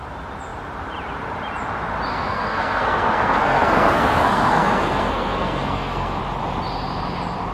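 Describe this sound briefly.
Road traffic.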